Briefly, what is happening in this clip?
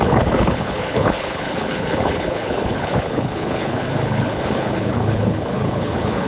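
Eurocopter EC135 medical helicopter lifting off and climbing away overhead, its steady rotor and turbine noise slowly growing fainter.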